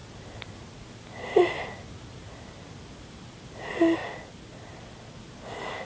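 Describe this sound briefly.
A woman breathing noisily.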